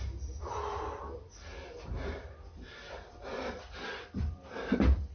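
Heavy, rapid breathing of a man exerting himself during a set of burpees, each breath a short noisy puff. Near the end come two thuds, the second the loudest, as he drops to the concrete floor for the next rep.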